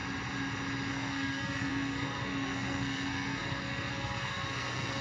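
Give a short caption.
Kobelco crawler excavator's diesel engine running under load as the bucket digs into soil, with a whine that comes and goes over the steady engine note.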